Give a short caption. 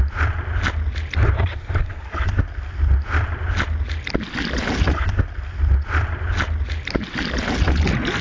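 Water rushing and splashing against a surfboard-mounted action camera as the board rides a breaking wave, with wind buffeting the microphone in a heavy low rumble and constant spray hitting the housing.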